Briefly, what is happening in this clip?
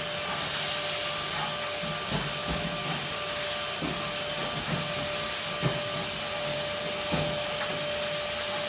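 A powerful vacuum pulling air through sheet-metal ductwork, with a steady rush and a constant whine. Irregular light knocks sound against the duct walls throughout.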